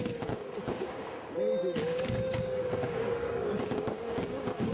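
Aerial fireworks: a rocket going up and shells bursting with repeated bangs and crackling, over a steady, slightly wavering tone.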